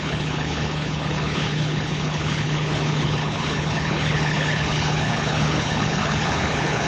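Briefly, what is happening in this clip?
Pakistan Railways passenger coaches of a long express train rolling slowly past at arrival, their wheels rumbling and clacking over the rails.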